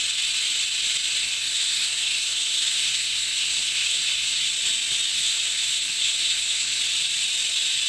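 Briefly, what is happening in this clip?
Beef intestine pieces deep-frying in hot oil in a wide pan, a steady sizzle that holds even throughout.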